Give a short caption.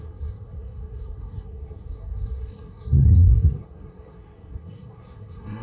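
Red deer stags roaring in the rut, a stag's first line of defence of his harem: about seven drawn-out roars, some fainter than others. Wind rumbles low on the microphone.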